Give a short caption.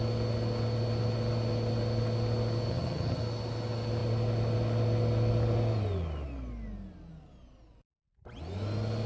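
Vacuum cleaner motor running steadily with a high whine.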